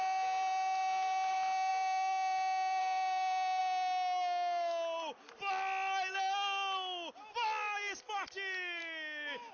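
Football commentator's long goal shout: one held note for about five and a half seconds that drops away at the end, followed by short, excited shouted phrases, each falling in pitch.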